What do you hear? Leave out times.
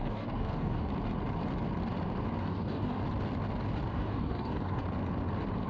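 Racing kart engine running steadily on the track, heard up close from the kart itself, with other karts' engines running just ahead.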